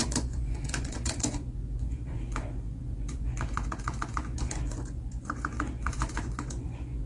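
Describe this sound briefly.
Typing on a laptop keyboard: quick runs of key clicks broken by short pauses, over a low steady hum.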